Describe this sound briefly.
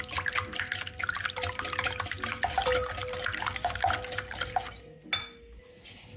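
Stainless steel wire whisk beating eggs in a glass bowl: a fast, uneven clatter of the wires ticking against the glass.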